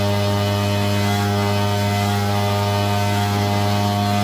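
Cotton candy machine running at full speed with a steady electrical hum. Its motor spins the copper heating head with no dimmer, powered straight from a 10-amp battery charger.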